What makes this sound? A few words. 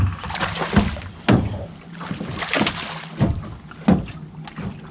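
fish splashing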